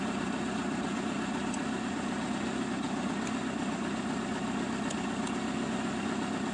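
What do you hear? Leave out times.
1996 Kawasaki Voyager 1200's inline-four engine idling steadily at about 1,000 rpm.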